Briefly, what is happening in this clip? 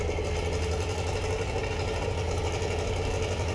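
Rotax 912ULS flat-four aircraft engine running steadily on a test stand during a ground test run.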